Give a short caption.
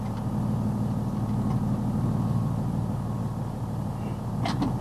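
Box truck's engine running at low speed, a steady low hum heard inside the cab.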